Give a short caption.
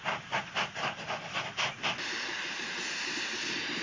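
Austerity 0-6-0 saddle-tank steam locomotive working under steam.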